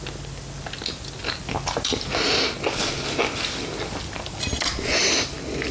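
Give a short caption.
Close-miked eating sounds of a mouthful of soft red velvet cake: wet chewing and mouth clicks.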